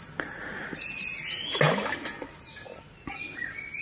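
Steady high-pitched buzzing of insects in tropical riverside forest, with faint bird calls. Small clicks of fishing tackle being handled as a hook is baited, the loudest a sharp click a little under two seconds in.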